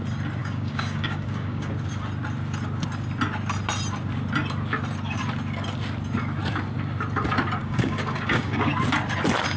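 Footsteps on snow together with the creaking and clinking of two metal water buckets on their handles as they are carried, getting louder and closer toward the end.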